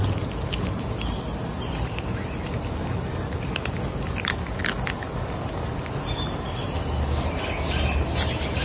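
Two kittens chewing dry kibble from a dish: irregular crunches and clicks of the pellets breaking, with a few sharper crunches about halfway through.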